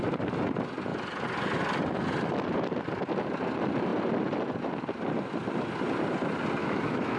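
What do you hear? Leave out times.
Massey Ferguson 265 tractor's four-cylinder diesel engine running steadily as the tractor moves slowly over gravel.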